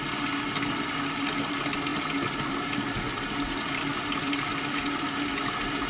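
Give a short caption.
Water running steadily.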